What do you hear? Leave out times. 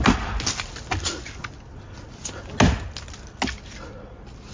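Axe chopping into the notch of a standing tree trunk.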